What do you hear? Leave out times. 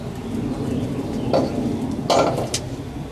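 A handful of sharp knocks and clatters at irregular intervals.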